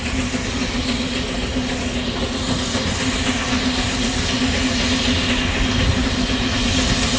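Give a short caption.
Small 3 ft narrow-gauge steam locomotive working along the track with a hiss of steam, growing steadily louder as it approaches.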